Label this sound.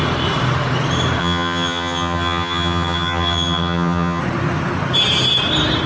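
traffic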